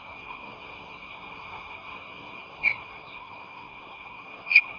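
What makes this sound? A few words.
osprey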